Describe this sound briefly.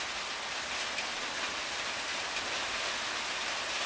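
Rain falling steadily on a corrugated tin roof, a dense even patter with no letup.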